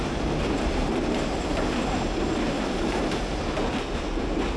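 Passenger train coaches rolling slowly along the platform as the train pulls in, the wheels clattering over the rail joints with a steady rumble and irregular sharp clacks.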